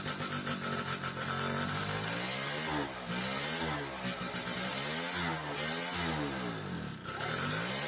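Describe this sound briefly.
Yamaha F1ZR's two-stroke engine being revved.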